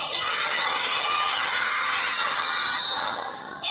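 A large group of young children shouting and cheering together, many voices at once, dying down near the end.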